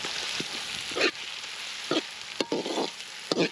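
Sliced tomatoes and green chillies sizzling as they go into hot ghee and browned onions in an aluminium karahi. Then a slotted metal spoon stirs them, scraping against the pan several times.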